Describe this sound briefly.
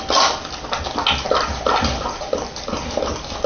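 Dog licking and eating from a glass bowl: wet licking and chewing with a steady run of irregular clicks of tongue and teeth against the glass.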